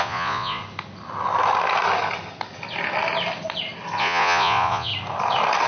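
Small electric motor and gears of a toy remote-control car whirring in several bursts as it drives across a dirt floor, then bumping into a plastic toy airplane near the end.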